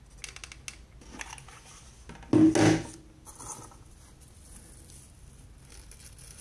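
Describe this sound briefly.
Paper being handled during a craft: scattered small clicks and rustles.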